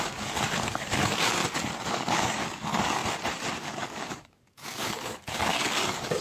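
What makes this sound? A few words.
tissue paper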